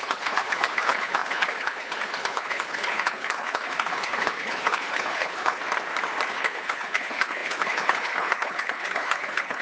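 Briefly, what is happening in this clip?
Audience applauding.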